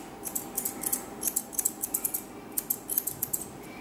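Grooming scissors snipping through a West Highland terrier's coat at the throat, in repeated runs of quick, crisp cuts.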